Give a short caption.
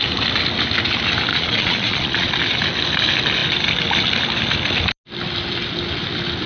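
Water splashing steadily from small fountain jets spraying into a swimming pool, a continuous hiss full of tiny droplet crackles.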